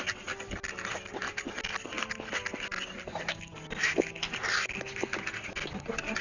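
Close-up mouth sounds of a person eating chicken leg curry with rice by hand: chewing and biting with many short smacks and clicks.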